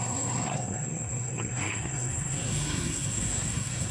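Steady high-pitched insect drone over a steady low rumble, with a faint falling cry in the first second and a couple of brief rustles in dry leaf litter.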